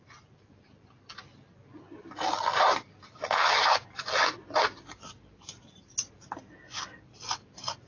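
A hand-held paper distresser tool scraped along the edge of a brown cardstock strip to rough and fray it: a series of rasping strokes, the two longest and loudest about two and three and a half seconds in, then shorter, quicker strokes.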